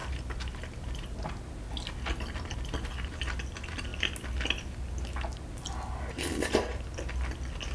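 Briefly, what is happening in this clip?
Metal spoon clinking and scraping against an aluminium ramyeon pot as broth-soaked rice is scooped up, with chewing between the scoops.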